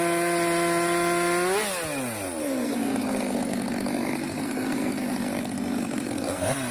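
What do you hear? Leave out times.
Stihl MS 462 two-stroke chainsaw cutting through a log, held mostly at full throttle.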